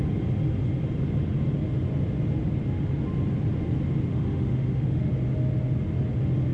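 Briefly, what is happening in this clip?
Steady cabin noise of a Boeing 777 airliner in flight on its approach: an even low rumble from the GE90 engines and the airflow, heard inside the cabin by the window, with a faint steady high whine.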